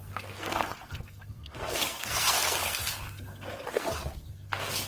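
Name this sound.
water splash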